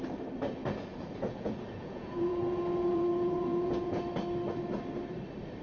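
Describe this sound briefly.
Loknayak Express running, heard from the open coach door: a steady rumble with the wheels clacking over rail joints.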